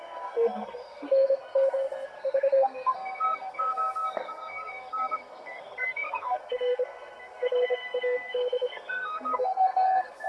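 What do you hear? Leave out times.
Receiver audio from a homebuilt 40-meter direct-conversion QRP transceiver: band hiss with Morse code stations heard as keyed tones in dot-dash rhythm. As the tuning moves across the stations, their tones slide up and down in pitch.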